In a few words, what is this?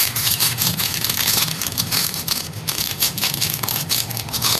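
packet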